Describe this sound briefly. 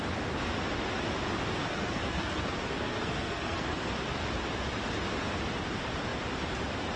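Steady rushing of fast, churning floodwater from the swollen Ebro river.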